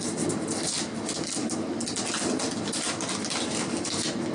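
Wax-paper wrapper of a 1988 Fleer baseball card pack crinkling as it is pulled open by hand: a run of irregular crackles, the sharpest about a second in and again about three seconds in.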